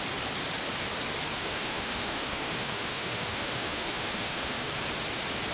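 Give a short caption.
A steady, even hiss, strongest in the high end.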